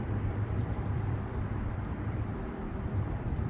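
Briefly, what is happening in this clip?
Insects chirring in a steady, high-pitched chorus, with a low rumble underneath.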